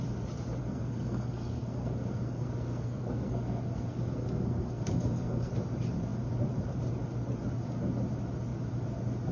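Cabin noise inside a Taiwan High Speed Rail 700T electric bullet train running out of the station: a steady low rumble with a constant low hum, and a few faint clicks about four and a half seconds in.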